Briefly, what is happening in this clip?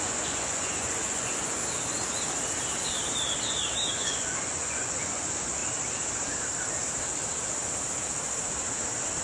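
Steady high-pitched chorus of insects such as crickets or cicadas over an even background hiss, with a few short bird calls.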